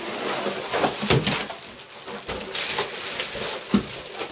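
Plastic wrapping crinkling and foam packing inserts rubbing as a bagged LCD monitor is worked out of its cardboard box: irregular rustling with a few louder bumps.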